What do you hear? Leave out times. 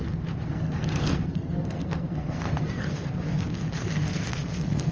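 Dry, dusty, grainy sand-cement powder with small lumps being poured and sifted through bare hands and crumbled: repeated sandy hissing swells as it streams down, with small crackles as lumps break.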